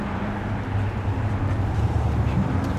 Broadway, Newburgh, NY, USA - Paulitas Grocery
Buying green peppers and red jalapenos at the grocery store. Zoom F1 w/ XYH-6 stereo mic
New York, United States, 29 January 2021